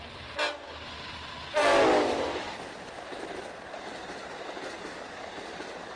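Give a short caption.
Long Island Rail Road diesel push-pull train sounding its air horn in the grade-crossing pattern, long, long, short, long.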